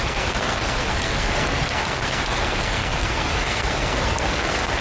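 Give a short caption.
Steady rain falling into a puddle.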